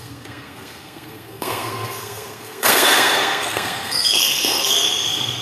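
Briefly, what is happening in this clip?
Badminton rackets striking a shuttlecock in a doubles rally.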